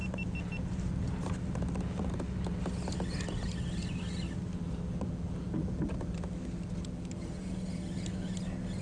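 Spinning reel being cranked steadily to retrieve a crankbait: a continuous low whirring hum with faint fine ticking. A brief loud noisy burst right at the start.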